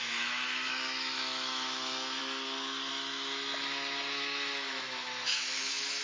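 Portable fire pump's engine running flat out with a steady high drone, dipping a little in pitch about four and a half seconds in. A loud hiss of water jets from the hose nozzles joins it soon after.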